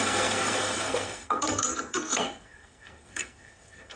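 A hand-held abrasive tool rubbing against a Morse taper turning in the lathe gives a steady scraping hiss, as the taper is cleaned up. It fades out after about a second and a half. A few sharp metal clicks and knocks follow, then near silence.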